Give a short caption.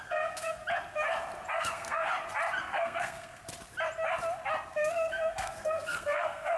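A pack of rabbit-hunting dogs in full cry running a rabbit, many voices barking, yipping and howling at once without a break.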